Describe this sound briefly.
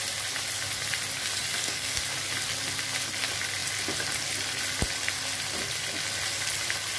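Hot oil sizzling in a wok around a tempering of dried red chillies, curry leaves and garlic.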